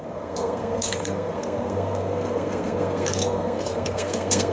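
A few light metallic clinks and taps as steel hand tools are handled and set down against the milling machine's vise and table, over a steady low hum.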